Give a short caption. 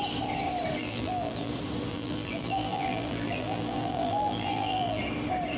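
Morning birdsong.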